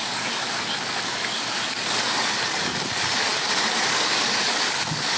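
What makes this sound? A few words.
fountain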